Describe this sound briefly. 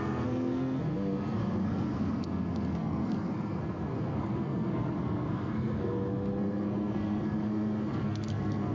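Porsche Cayman GT4's flat-six engine driven at an easy pace downhill, its pitch rising and falling several times, over steady road and tyre noise.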